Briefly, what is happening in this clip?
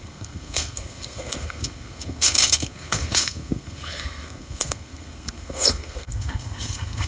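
Wood campfire crackling, with sharp, irregular snaps and pops.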